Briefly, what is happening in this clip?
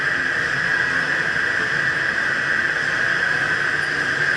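Electric go-kart driving, with a steady high-pitched drone and rush.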